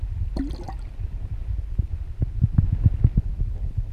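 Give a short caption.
Muffled low rumble and irregular low thumps of stream current moving past an underwater camera, heard from beneath the surface.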